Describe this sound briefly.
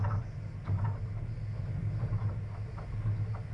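A vehicle driving along a gravel dirt road: a steady, loud low rumble of engine and tyres, with scattered light clicks and rattles.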